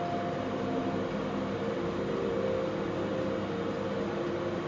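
A steady mechanical hum with several held tones that shift slightly in pitch over the few seconds.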